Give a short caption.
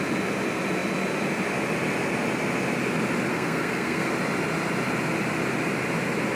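Small plane's engine and propeller running steadily in flight, a loud, even noise heard from inside the cabin.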